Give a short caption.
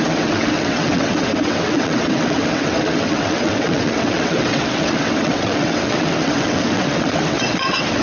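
Steady rush of a river flowing over rocks.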